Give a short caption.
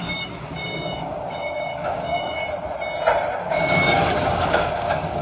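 Heavy electric pallet truck driving, its drive running with a steady hum.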